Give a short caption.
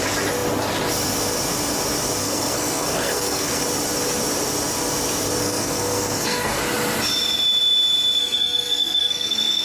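CNC lathe turning a metal workpiece, the cutting tool against the spinning part giving a steady high-pitched squealing whine over a machine hiss.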